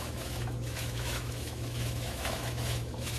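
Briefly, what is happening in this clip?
Wet squishing of raw chicken pieces and sliced onion being mixed by hand in a plastic bowl.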